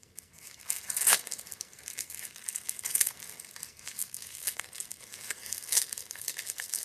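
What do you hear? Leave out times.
Thin tissue paper crinkling and rustling as it is pulled open by hand, in irregular bursts with a few sharper crackles.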